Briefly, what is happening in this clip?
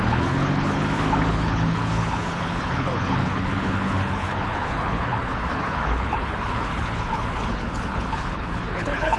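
Road traffic passing through a city intersection: car and pickup truck engines and tyre noise.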